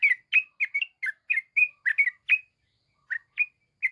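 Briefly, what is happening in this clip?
Yellow-vented bulbul singing a long, fast run of short chattering notes.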